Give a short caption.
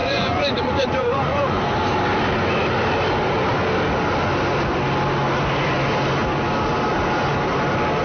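Emergency sirens.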